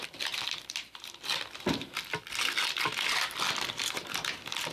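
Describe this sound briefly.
Foil wrapper of a Pokémon trading card booster pack being torn open and crinkled by hand.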